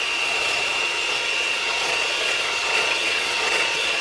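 Electric hand mixer running steadily, its beaters whisking eggs in a glass bowl: a constant high-pitched whine over a whirring hiss.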